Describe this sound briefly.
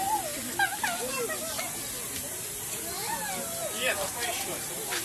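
Water mist nozzles spraying, a steady hiss.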